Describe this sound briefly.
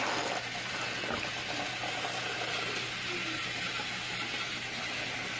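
A quick run of sharp clicks and rattles.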